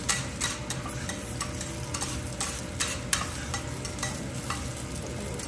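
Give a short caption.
Garlic slices sizzling in oil on a hot steel teppanyaki griddle, with frequent light clicks and scrapes of two steel spatulas against the plate as the slices are turned and gathered.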